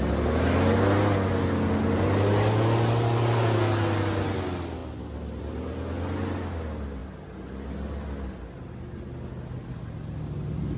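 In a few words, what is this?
airboat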